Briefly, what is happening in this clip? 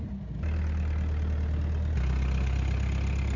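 1974 Massey Ferguson backhoe's engine running steadily as the machine works.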